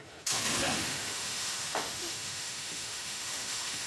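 A pan fire on a kitchen stove flaring up: a sudden loud hiss about half a second in, then steady sizzling, with a short sharp knock about two seconds in.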